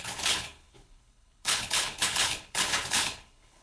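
Old manual typewriter being typed on: keys struck in quick bursts, a cluster at the start and then three short runs in the second half.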